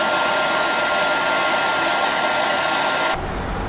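Hair dryer running steadily and faintly, a smooth rush of air with a thin high whine over it, cutting off suddenly near the end.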